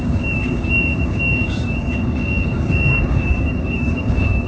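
Door warning beeper of a Millennium (M set) electric train at a platform, sounding a rapid series of short high beeps that stop near the end, over the steady low rumble of the stationary train's underfloor equipment.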